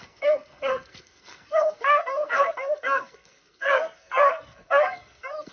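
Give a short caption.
Beagles baying in a rapid run of short, overlapping yelps as they trail a rabbit's scent.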